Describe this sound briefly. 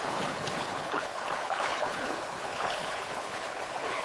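Water splashing from a swimmer's arm strokes in a pool.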